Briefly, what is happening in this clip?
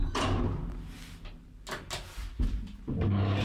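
ZREMB elevator's sliding doors and mechanism making a series of clunks and short sliding noises over a steady low hum.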